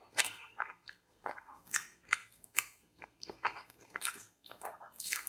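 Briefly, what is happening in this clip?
Chewing and biting of chicken curry and rice eaten by hand, with the wet sound of fingers mixing rice on the plate.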